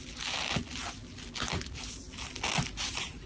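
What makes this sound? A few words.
wrapping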